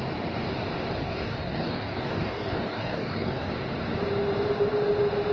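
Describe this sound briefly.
Steady engine noise on an airfield flight line.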